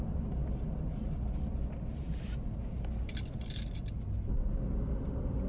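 Road and engine rumble inside a moving car's cabin, steady throughout, with a few light rattles in the middle.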